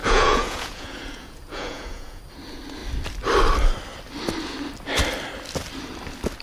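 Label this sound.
breathing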